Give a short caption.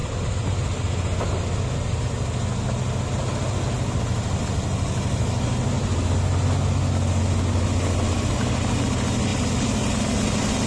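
Komatsu D155A crawler bulldozer working.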